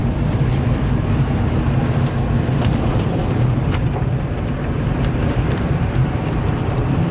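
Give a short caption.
Vehicle driving on a gravel road, heard from inside the cab: a steady low drone of engine and tyres on gravel, with occasional sharp clicks.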